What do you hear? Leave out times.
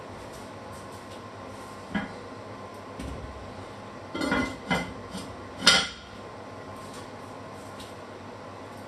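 Kitchenware being handled on the counter.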